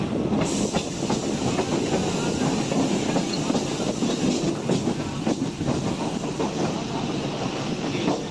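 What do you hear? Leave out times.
Electric suburban EMU train running, heard from its open doorway: a steady rumble of wheels on rail with frequent clicks and knocks as the wheels cross rail joints.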